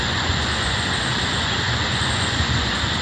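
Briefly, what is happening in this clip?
Steady outdoor ambience of wind hissing through leafy trees, even and unbroken, with a faint high steady whine above it; no thunder is heard.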